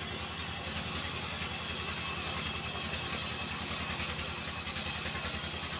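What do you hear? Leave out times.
Engine-driven log sawmill running steadily while a log is fed through it, the engine's hum under a high whine from the saw.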